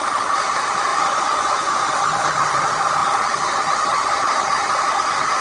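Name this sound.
heat gun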